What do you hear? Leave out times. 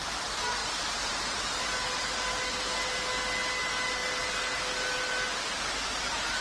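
Steady, loud rushing noise of torrential rain and floodwater pouring down a city street.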